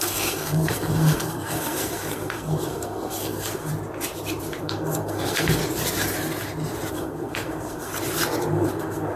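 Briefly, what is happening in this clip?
A sheet of paper rustling and crackling faintly as hands fold it and press the creases flat, in irregular short scrapes and crinkles.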